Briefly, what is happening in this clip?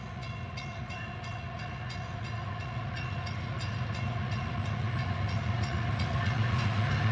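Canadian Pacific freight train approaching and passing.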